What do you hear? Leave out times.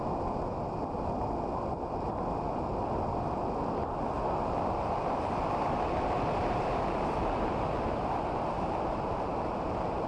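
Electric motor and propeller of the S800 FPV plane running steadily in flight, heard from its onboard camera under a constant rush of wind noise.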